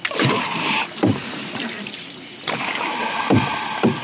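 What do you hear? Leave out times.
Water splashing and sloshing from paddle strokes beside a small paddled boat.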